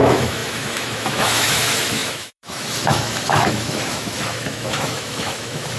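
Mutton chukka sizzling in a non-stick frying pan as a spatula stirs it, with a few sharp scrapes and taps of the spatula against the pan in the second half. A loud knock comes right at the start, and the sound drops out briefly just before the halfway mark.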